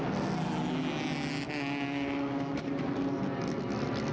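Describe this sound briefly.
Several four-cylinder front-wheel-drive race cars running on the track, their engines overlapping, with pitch rising at times as cars accelerate past.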